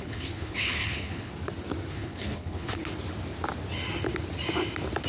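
Insects chirping in repeated bursts about half a second long over a steady high-pitched insect drone, with scattered sharp clicks.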